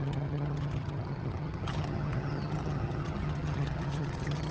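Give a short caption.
Steady rumble of road traffic.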